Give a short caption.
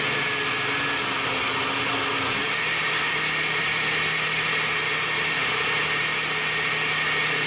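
Countertop blender motor running steadily on its blend setting, mixing a thick cream-cheese cheesecake batter.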